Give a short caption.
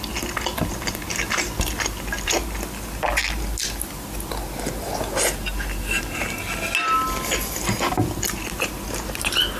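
Close-miked chewing and mouth sounds of someone eating macaroni with minced meat, with scattered clicks of a metal fork scraping and tapping a white plate.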